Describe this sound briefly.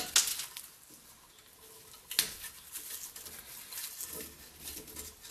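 Diagonal side cutters snipping through rusted wire binding on a wooden handle, with the wire being pulled and broken away.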